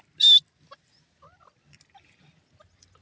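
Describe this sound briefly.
Grey francolin calling.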